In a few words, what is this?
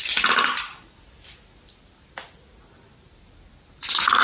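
balloon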